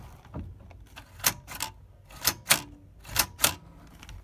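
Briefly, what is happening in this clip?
Handling noise from an old plastic Kodak Flashfun camera and a clear plastic bag on a wooden shelf. Plastic crinkles and rustles.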